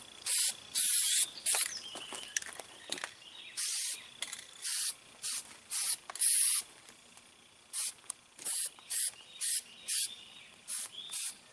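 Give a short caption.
Rust-Oleum aerosol spray paint can hissing in many short bursts, with a few longer sprays, as a coat of red paint goes on.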